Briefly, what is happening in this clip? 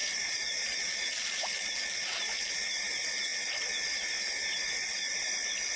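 Steady, high-pitched night chorus of insects, continuous and finely pulsing, with a few faint ticks here and there.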